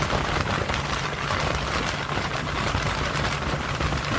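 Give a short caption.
Choppy water and wind noise aboard a small boat, a steady crackling hiss.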